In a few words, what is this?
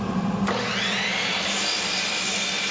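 jointer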